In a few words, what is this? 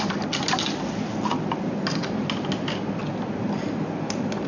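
clicks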